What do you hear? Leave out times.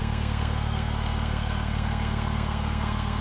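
2008 Porsche 911 Turbo's twin-turbo flat-six cold-starting: a couple of clicks.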